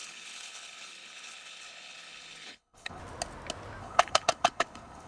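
Small electric blade spice grinder running steadily as it grinds whole spices, cutting off abruptly about two and a half seconds in. Then a run of sharp taps and clicks as the plastic grinder is knocked and the ground spice is shaken out of it.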